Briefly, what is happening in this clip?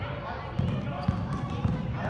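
A basketball dribbled on an indoor court floor, bouncing repeatedly, with children's voices and calls over it.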